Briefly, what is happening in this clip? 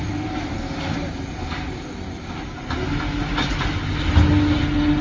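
Recycling truck running at work.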